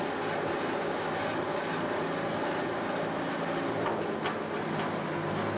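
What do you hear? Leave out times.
Zetor Forterra 105 tractor's diesel engine running steadily under load while ploughing.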